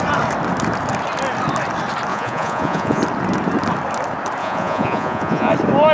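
Live field sound from an outdoor soccer match after a goal: a steady low hiss with faint distant voices and scattered light taps. A voice calls out right at the end.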